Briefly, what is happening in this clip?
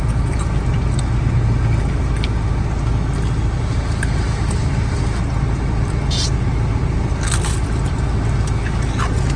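Steady low rumble of a car idling, heard inside the cabin. Over it come scattered small clicks and crackles of a toy poodle chewing chicken fed by hand.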